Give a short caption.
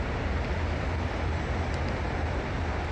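2018 Chevrolet Camaro SS's 6.2-litre V8 idling steadily through its quad-tip performance exhaust, a deep, even rumble with no revving.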